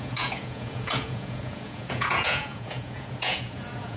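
Kitchenware clinking: four sharp clinks of dishes and utensils about a second apart, over a steady low hum.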